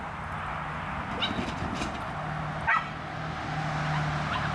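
A small dog gives one short, sharp bark about three seconds in, with a few faint yips shortly before it, over a steady low hum.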